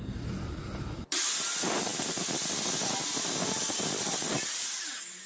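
Makita marble saw fitted with an abrasive metal-cutting disc grinding through a steel threaded rod: a harsh, even hiss that starts suddenly about a second in and fades near the end as the cut goes through.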